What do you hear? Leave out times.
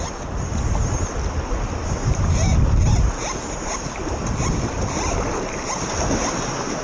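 Choppy lake water lapping and splashing, with wind rumbling on the microphone.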